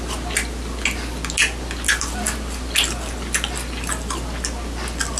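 A man chewing a mouthful of garlic knot with his mouth closed: soft clicks at an uneven pace, about two a second, over a faint low hum.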